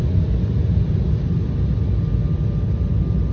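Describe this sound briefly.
Cabin noise inside an Embraer E175 airliner on approach: a steady low rumble of engines and airflow, with a faint high whine that comes and goes several times.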